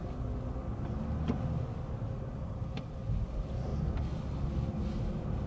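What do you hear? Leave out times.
Road and engine noise inside the cabin of a moving Toyota Crown sedan: a steady low rumble.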